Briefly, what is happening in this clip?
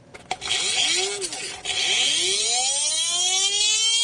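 Rodin-coil sphere-spinner double-pulse motor whining as its sphere spins up.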